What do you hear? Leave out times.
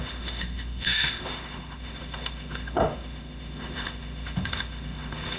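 Braided clear vinyl tubing being cut and worked onto plastic plumbing fittings by hand.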